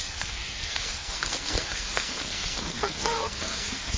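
Marans chickens clucking softly, with scattered short clucks and a clearer call a little after three seconds in.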